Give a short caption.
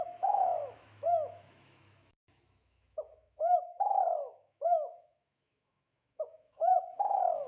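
A dove cooing in three phrases, each a run of about four coos in which the third coo is the longest and loudest. A faint low hum sits under the first phrase.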